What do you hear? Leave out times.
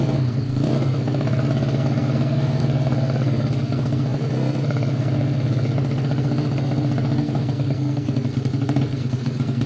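Yamaha Mio scooter's single-cylinder four-stroke engine running steadily near idle while it is being tuned.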